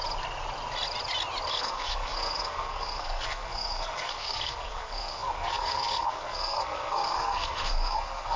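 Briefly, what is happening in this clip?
Repeated calls of small animals.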